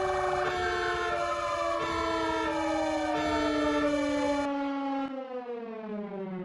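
Fire-truck sirens and a horn sounding together: a horn blasting in short pulses about once a second over a wailing siren that falls in pitch and a low steady siren tone. A bit past halfway the horn stops and the sirens wind down, all falling in pitch.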